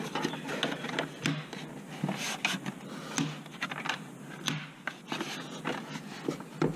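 Hard plastic airbox cover being handled and pressed back onto the airbox: irregular plastic clicks and knocks, three of them sharper and louder, spread through.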